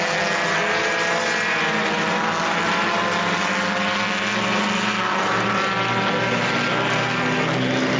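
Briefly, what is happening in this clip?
Several IMCA Sport Compact race cars' four-cylinder engines running together, their pitch rising and falling as they accelerate and back off around the dirt oval.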